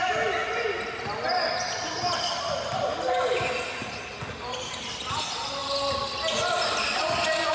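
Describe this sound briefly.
Youth basketball game in a reverberant gymnasium: players and spectators calling out, a ball bouncing on the hardwood floor.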